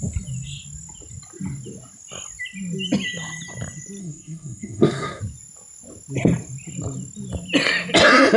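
A person coughing, loudest about seven and a half seconds in, with a shorter cough about a second later, over a steady high-pitched insect drone and a few faint knocks and murmurs.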